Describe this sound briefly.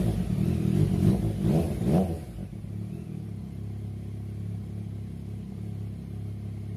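Yamaha MT-09's inline three-cylinder engine through a Remus aftermarket exhaust, on its stand, idling steadily and revved in quick throttle blips.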